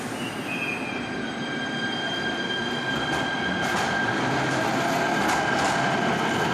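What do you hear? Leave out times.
Light rail train running through a subway tunnel with a steady rumble.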